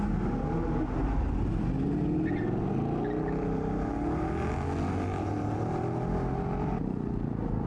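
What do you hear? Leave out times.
Several cars pulling away one after another, engines revving, their notes repeatedly sweeping up in pitch and falling back over a steady low rumble.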